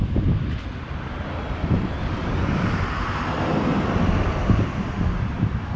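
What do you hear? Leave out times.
Wind buffeting a GoPro's microphone on a city street, with road traffic going by.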